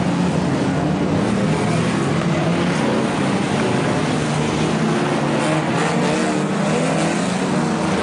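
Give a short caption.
A pack of 3-litre banger racing cars running hard round the oval, several engine notes rising and falling as the drivers rev and lift, with occasional bangs from car-to-car contact.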